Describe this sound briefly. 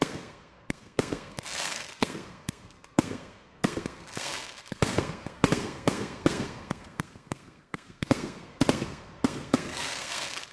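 Aerial fireworks bursting in quick succession.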